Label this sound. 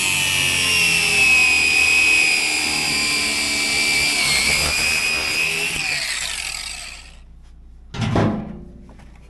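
angle grinder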